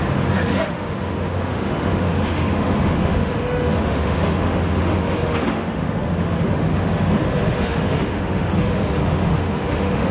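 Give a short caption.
Heavy tracked excavators working on a demolition site: a steady loud drone of diesel engines and machinery.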